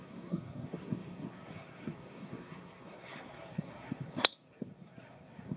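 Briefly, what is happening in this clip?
A driver swung at full speed.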